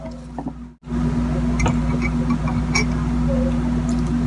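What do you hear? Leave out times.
Plastic wrapping crinkling as bread is handled and pulled out by hand.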